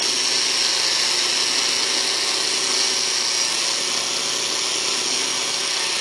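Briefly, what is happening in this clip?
Angle grinder fitted with a Graff Speedcutter carbide-toothed wheel running steadily under load, cutting along a wooden spoke blank on a duplicating lathe: a constant high whine with the rasp of the teeth shaving the wood.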